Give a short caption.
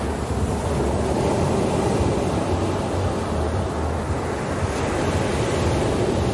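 Ocean surf breaking and washing up a sandy beach.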